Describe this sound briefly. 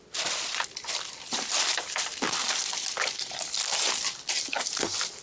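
Doors of a Dacia Sandero Stepway being shut.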